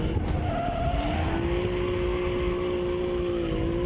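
Ford Mustang SVT Cobra's V8 engine running under power, heard from a camera mounted on the car over road and wind noise. Its pitch climbs over the first second and a half, then holds steady, rising slightly just before the end.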